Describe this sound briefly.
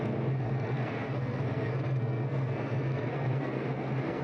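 Electric commuter train running, heard from inside the passenger car.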